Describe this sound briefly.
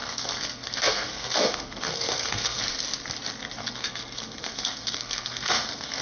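Topps Chrome trading cards being handled and sorted by hand: a steady rustle of sliding card stock broken by frequent sharp, irregular clicks as cards are flipped and set down on stacks.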